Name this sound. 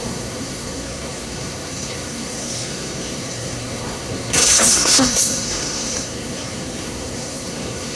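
pneumatic machine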